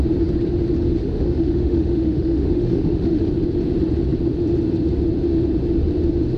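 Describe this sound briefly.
Boeing 787-9 cabin noise on final approach: a steady rumble of engine and airflow with a constant hum.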